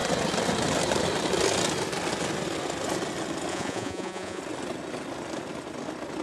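12-volt Power Wheels Stinger XS ride-on buggy driving over asphalt: its hard plastic wheels and electric drive give a steady rough rolling noise that slowly fades as the buggy pulls away.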